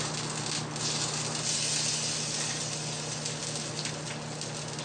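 Sweet potato and chorizo chili sizzling steadily in a frying pan as a spatula stirs it, with a few light scrapes of the spatula against the pan. A steady low hum runs underneath.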